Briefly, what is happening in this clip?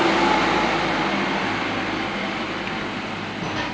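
A motor vehicle passing on the street below.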